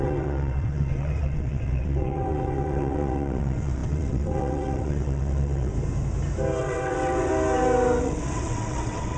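A Norfolk Southern diesel locomotive sounds its multi-note air horn in four blasts, the second and the last held longest: the grade-crossing warning pattern. Under the horn runs the steady low rumble of the diesel engines, and near the end the rolling noise of the double-stack cars on the rails rises as they pass.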